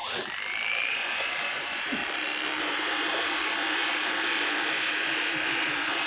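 Electric hair clipper switched on just after the start, spinning up quickly with a rising whine, then buzzing steadily as it trims a toddler's hair.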